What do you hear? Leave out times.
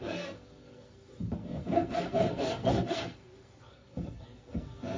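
Hand tool cutting into the edge of a wooden board in quick back-and-forth strokes, like sawing or rasping, in three bursts with short pauses between.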